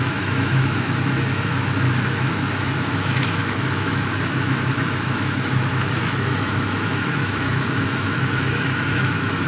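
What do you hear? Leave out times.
A pot of soup boiling hard on a gas stove, giving a steady rumbling hiss with a low hum, and a few faint clicks.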